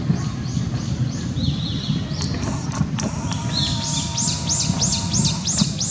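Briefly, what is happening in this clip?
Songbirds calling: quick high notes in short series.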